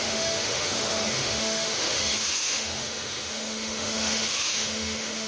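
Cylinder honing machine running in an engine workshop, a steady motor hum with a constant low tone. Two short, loud bursts of hiss cut in, nearly two and a half seconds in and again about four and a half seconds in.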